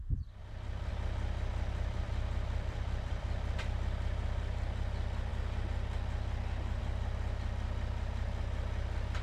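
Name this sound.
tractor engine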